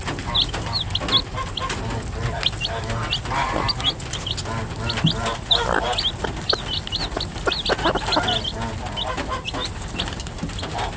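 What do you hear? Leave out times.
Three-day-old chicks peeping in quick runs of short, high-pitched peeps, with the mother hen clucking now and then, lower and longer. Scattered small taps come from beaks pecking at a plastic feeder.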